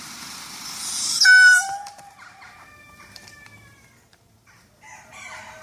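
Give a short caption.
Indian peafowl calling: a string of short honking calls spread through.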